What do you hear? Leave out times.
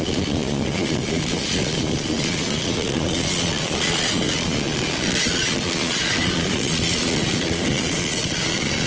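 Long freight train of covered grain hopper cars rolling steadily around a curve, its steel wheels squealing and clicking over the rail joints.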